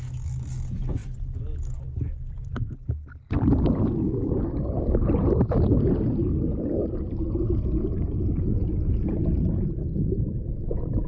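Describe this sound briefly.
An action camera plunged underwater.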